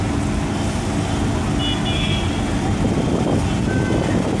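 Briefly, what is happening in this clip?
An engine running steadily with a low hum, under crowd voices and short horn toots from road traffic.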